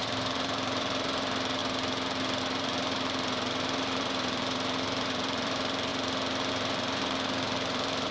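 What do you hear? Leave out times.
Craftsman mulching push mower engine running at a steady speed.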